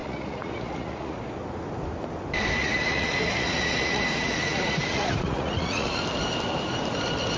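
Tracked remote-controlled robot's electric drive and arm motors running with a steady high whine over rushing noise; the whine jumps higher and louder about two seconds in and glides up again a little past halfway.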